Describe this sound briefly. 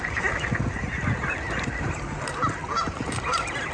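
Canada geese honking in a crowded flock of feeding ducks and geese on the water.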